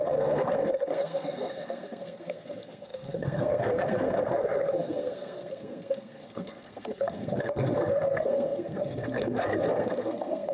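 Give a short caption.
Scuba regulator breathing underwater.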